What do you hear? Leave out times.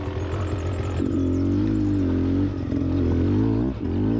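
Beta Xtrainer two-stroke dirt bike engine running at low speed, its pitch rising and falling over and over as the throttle is opened and closed.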